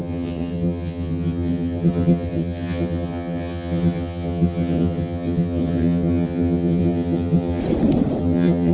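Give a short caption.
Wind buffeting the microphone, a steady low rumble with frequent small knocks.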